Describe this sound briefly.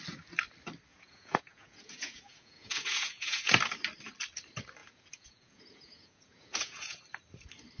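Dry wood cracking and snapping.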